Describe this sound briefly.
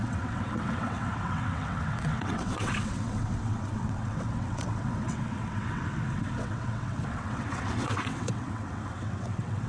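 Baseball infield practice.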